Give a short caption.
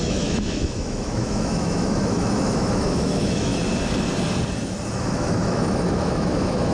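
Jet aircraft engine noise: a loud, steady rush.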